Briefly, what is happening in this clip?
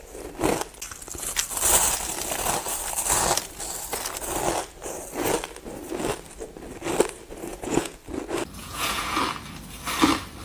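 Crushed and powdery ice being bitten and chewed close to the microphone: a steady run of crisp crunches.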